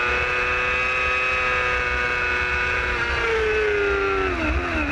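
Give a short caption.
Racing motorcycle's engine at full race pace, picked up by a camera mounted on the bike, with heavy wind rush underneath.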